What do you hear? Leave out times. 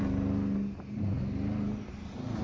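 Dodge Charger R/T's 5.7-litre Hemi V8 engine running as the car is driven, heard from the cabin, its pitch rising and falling a few times.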